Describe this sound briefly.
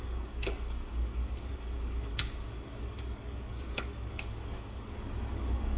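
Scattered small clicks and taps of hand tools and phone parts being handled during smartphone repair, over a low rumble and a steady hum.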